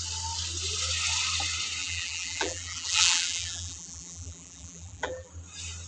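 Water poured into a hot aluminium kadhai of cooking ridge gourd, hissing, loudest a little after two and a half seconds in, then dying down. A wooden spatula then stirs the vegetables, knocking the pan a few times.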